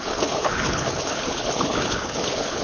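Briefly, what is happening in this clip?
Electric bike jolting over railway ballast stones and old wooden ties: a continuous rattle and crunch of gravel and frame, broken by frequent sharp knocks.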